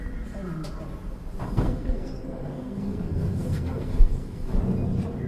former nuclear missile silos, Lithuania
Cold War Museum. in the nuclear missile silos